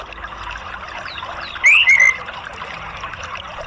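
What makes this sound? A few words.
thrush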